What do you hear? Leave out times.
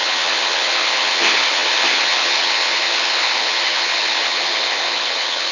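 JNR KiHa 40-series diesel railcars (KiHa 40 and KiHa 47) rolling slowly past on a shunting move, a steady rumble of wheels and engines with occasional clicks as wheels cross rail joints.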